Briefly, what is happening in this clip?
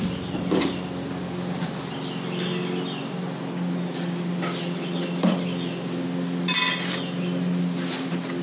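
Lawnmower engine running steadily in the background while a cardboard box is cut open and its flaps pulled back.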